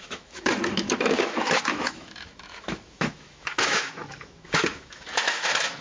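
Loose metal sockets and hex keys clinking and clattering against each other in a tool-chest drawer as they are shifted about by hand, in several short bursts of knocks with quieter gaps between.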